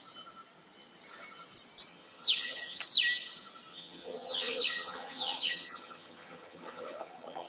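Baby monkey crying in four shrill squeals, each sliding sharply down in pitch, in two pairs starting about two and a half and four seconds in, with faint clicks around them.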